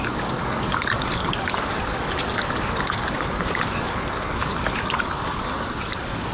Poelestein, Abcoude, Netherlands - Lakeside Abcoude
Originally recorded with SPS200 A-Format microphone. Afterwards decoded to binaural format for listening purposes. Soft lapping of little waves against the shore. Distant highway.
12 July 2018